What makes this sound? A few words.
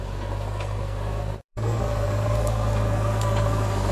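backhoe loader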